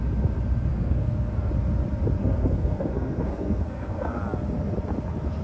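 Car ferry's engines running with a steady low rumble and faint hum, with wind buffeting the microphone on the open car deck.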